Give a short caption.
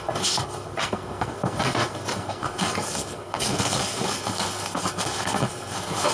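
Cardboard box and packaging being handled and opened: irregular rustling and scraping with scattered sharp clicks and knocks.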